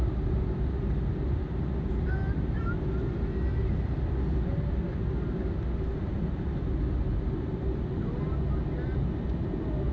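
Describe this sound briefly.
Steady jet-engine and airflow noise inside an airliner cabin in flight, heard at a window seat beside the engine.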